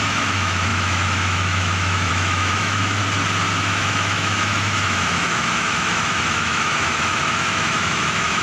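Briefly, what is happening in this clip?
Engine of a heavy 35-tonne forklift running as the machine drives along carrying a steel coil, with a low drone that drops away and returns several times and a steady whine above it.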